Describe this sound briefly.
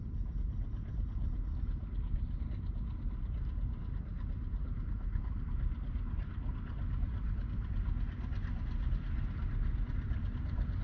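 The Panchagarh Express passenger train approaching along the line, heard as a rumble that grows steadily louder and brighter as it nears.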